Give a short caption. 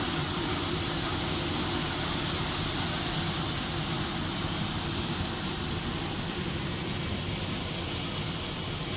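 Puffed rice cereal production line machinery running steadily, a continuous mechanical hum and hiss.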